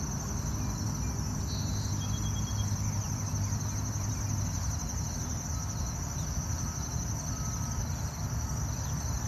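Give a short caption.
Steady chorus of insects singing in a high, finely pulsing trill, over a low background rumble.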